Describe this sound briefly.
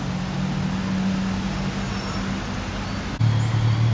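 A car running with a steady low hum.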